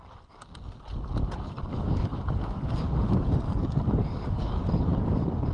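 Wind buffeting the camera microphone and tyres rumbling over a dirt track as a downhill mountain bike picks up speed, with a few clicks and rattles at the start. The rush builds over the first two seconds, then holds loud and steady.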